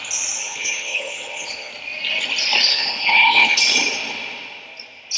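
Basketball shoes squeaking on a wooden gym floor during play: scattered short, high squeaks.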